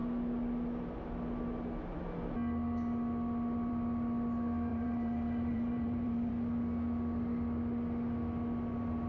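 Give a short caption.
Steady engine drone with a constant low hum.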